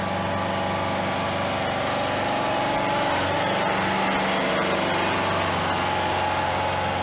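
Kubota compact tractor's diesel engine running steadily as the tractor drives past close by on a gravel track.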